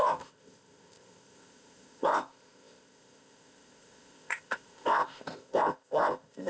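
Border collie barking in short, sharp single barks: one at the start, another about two seconds later, then a quick run of three barks a little past halfway.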